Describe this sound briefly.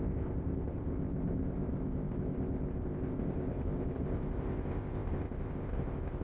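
Aprilia Tuono V4 engine through an SC Project SC1-R slip-on exhaust, heard onboard at speed with heavy wind rush.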